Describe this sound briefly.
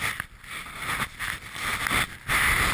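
Deep powder snow scraping, crunching and packing against a helmet-mounted camera's housing as a skier stuck in a tree well struggles to get out.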